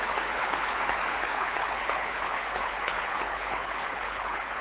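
Large audience applauding steadily, slowly dying down.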